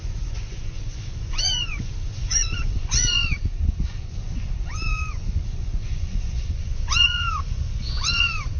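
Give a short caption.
One-month-old kittens mewing.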